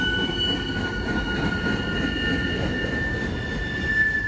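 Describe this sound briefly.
Freight cars rolling past with a steady low rumble, their wheels squealing in long, high, drawn-out tones that shift in pitch from one squeal to the next.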